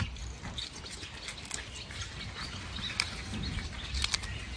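Dill-filled flatbread pastries being torn apart by hand on a plate: scattered soft crackling and rustling of the dough. Birds chirp in the background.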